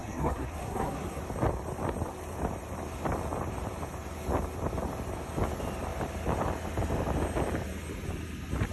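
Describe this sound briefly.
Motorboat running under way towing a parasail: a steady low engine hum under a rush of wake water, with wind buffeting the microphone in irregular gusts.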